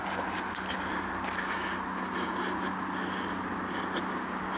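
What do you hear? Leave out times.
Outdoor neighbourhood ambience: a steady, high, pulsing insect trill over a low steady hum, with a few sharp clicks.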